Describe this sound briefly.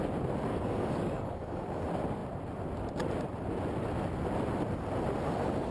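Wind buffeting the microphone of a camera on a moving bicycle: a loud, steady rushing noise.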